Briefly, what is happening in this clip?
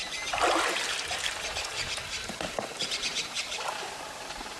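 River water splashing and dripping as freshwater mussels are lifted out of a shallow river.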